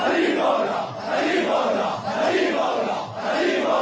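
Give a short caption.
A large crowd of men chanting a noha refrain together in a steady, loud rhythm.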